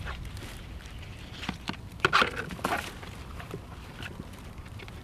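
Handling noise from a ballistic shield's straps and arm supports being pulled at by hand: a few short scratchy scrapes and knocks, clustered about one and a half to three seconds in.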